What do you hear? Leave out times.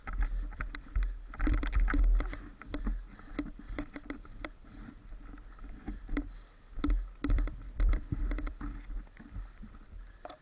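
Footsteps crunching through snow, with clothing and gear rustling and knocking against the camera.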